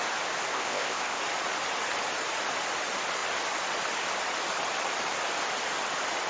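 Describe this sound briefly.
Waterfall: many curtains of water falling down a cliff into a pool, giving a steady, unbroken rushing.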